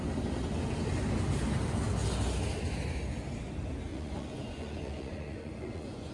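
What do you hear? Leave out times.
Double-stack intermodal well cars of a Norfolk Southern freight train rolling past close by: a steady, loud rumble of steel wheels on rail with clattering from the cars.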